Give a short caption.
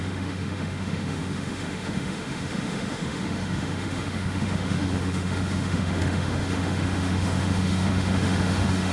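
Engine of a tracked rice combine harvester running with a steady hum while it harvests, growing steadily louder as the machine comes closer.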